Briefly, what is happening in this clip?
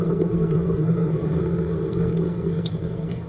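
Homemade upside-down burning wood stove drawing hard: a steady low rumble of the fire and draft in its steel pipe, with a few sharp crackles from the burning wood.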